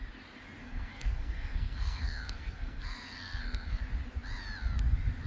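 Gull calling: three harsh drawn-out calls, each falling in pitch, the middle one the longest.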